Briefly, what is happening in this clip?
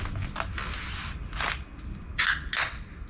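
Several short, sharp handling noises.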